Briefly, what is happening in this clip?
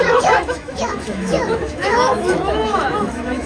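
Speech only: several onlookers chatting close by, their voices overlapping.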